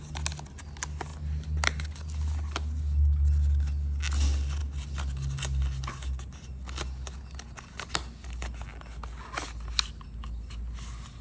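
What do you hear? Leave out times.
Hands opening a cardboard box and sliding out a plastic phone case and paper inserts: scattered clicks, scrapes and paper rustling.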